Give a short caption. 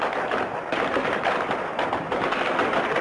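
Burning tank, with a dense, continuous crackling and popping of its ammunition cooking off in the fire.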